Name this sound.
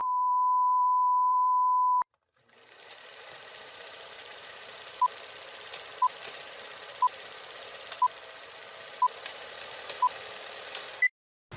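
countdown beeps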